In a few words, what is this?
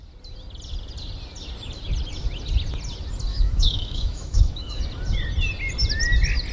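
birds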